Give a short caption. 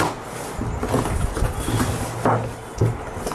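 Rustling of a cardboard box and its packing, with several short knocks and clatters as the box of mobile phones is opened and its contents handled.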